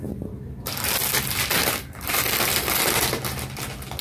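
Plastic packaging around a folded dress crinkling and rustling in irregular surges as the packed garment is handled and unwrapped, starting about a second in.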